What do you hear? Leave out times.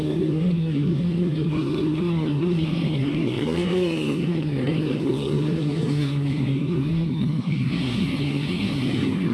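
Several racing motorcycles revving on a dirt grasstrack course, their engine notes rising and falling as riders accelerate and back off, often overlapping and crossing in pitch.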